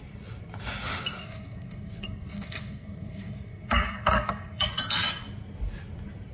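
Metal spoon scraping sausage slices out of a bowl, then clinking sharply against the stainless steel cooking pot four times in quick succession a little past halfway through.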